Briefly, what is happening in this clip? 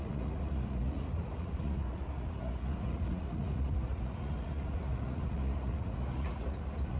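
Road traffic: cars and trucks passing with a steady low rumble of tyres and engines.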